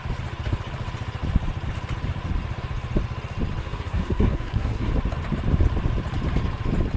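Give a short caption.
Motorcycle engine of a sidecar tricycle running as it rides along.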